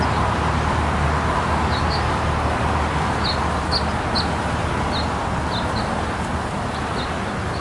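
Steady hum of honeybees around an open hive, with a small bird chirping in short high notes through the middle.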